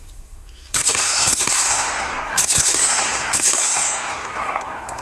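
A BCM 11.5-inch short-barreled AR-15 with a Surefire suppressor fired several times in quick succession, starting about half a second in. Each shot is a sharp crack with a lingering tail.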